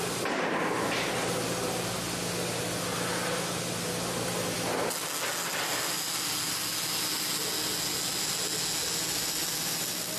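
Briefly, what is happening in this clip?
Robotic arc-welding cell.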